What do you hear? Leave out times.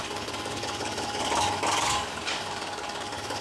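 Eicher 485 tractor's air-cooled diesel engine idling steadily, freshly started.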